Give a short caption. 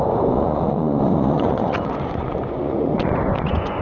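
Sea waves surging and washing around the water's surface, heard from right at the waterline, with splashing and wind on the microphone.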